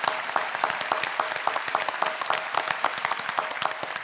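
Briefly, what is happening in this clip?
Large audience applauding.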